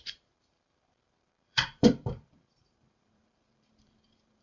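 Tarot cards being handled: a few quick card snaps at the start, then a louder burst of several sharp snaps about two seconds in.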